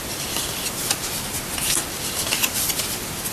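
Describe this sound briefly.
Trivia cards being slid off the top of a stack one by one.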